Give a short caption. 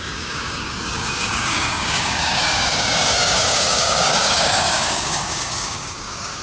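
An airliner flying over.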